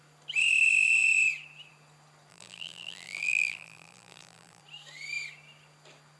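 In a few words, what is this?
whistle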